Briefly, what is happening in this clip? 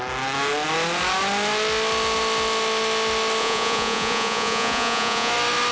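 Nissan 180SX's turbocharged SR20DET four-cylinder running on a chassis dyno.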